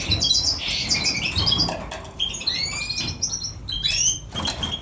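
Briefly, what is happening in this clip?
European goldfinches (Major race) singing: a continuous run of twittering chirps, trills and quick rising and falling whistles. A few soft low thumps come in between.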